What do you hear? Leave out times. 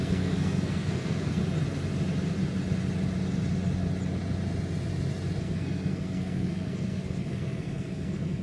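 Kubota rice combine harvester's diesel engine running in a steady low drone, slowly fading as the machine moves away.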